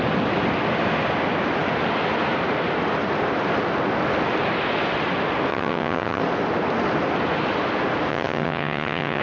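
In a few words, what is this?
soundtrack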